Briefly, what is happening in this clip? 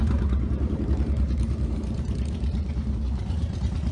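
Custom cruiser motorcycle engines running close by: a steady, deep rumble with fast firing pulses.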